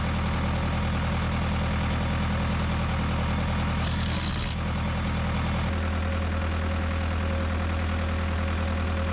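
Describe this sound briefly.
Caterpillar 3304 four-cylinder diesel of a Cat D3C bulldozer idling steadily.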